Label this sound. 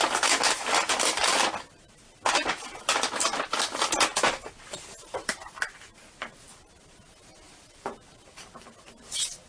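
plastic bag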